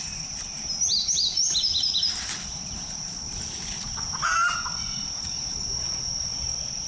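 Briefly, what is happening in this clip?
Outdoor garden ambience: a steady high insect drone, like crickets.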